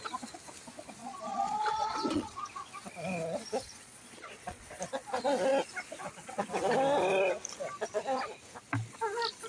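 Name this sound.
chicken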